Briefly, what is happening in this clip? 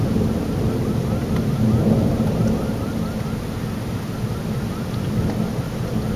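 Rolling thunder from a supercell thunderstorm, rumbling in several long swells over steady rain.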